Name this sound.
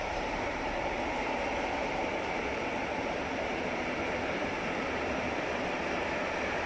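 freight train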